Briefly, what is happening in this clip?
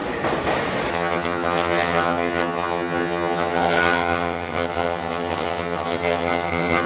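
E231 series electric train rolling into a station platform, with wheels running over rail joints and points.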